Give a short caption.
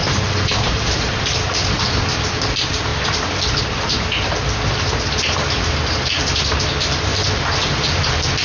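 Steady heavy rain on foliage, with many sharp close drops pattering throughout.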